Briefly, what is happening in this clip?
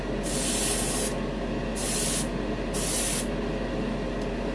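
Gravity-feed airbrush with a 0.5 mm needle spraying thin enamel paint at about 20 PSI, in three short hissing bursts.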